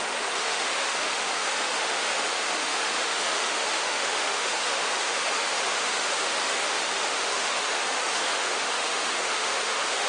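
Steady rush of a shallow, fast-flowing upland river breaking around boulders in rocky pocket water.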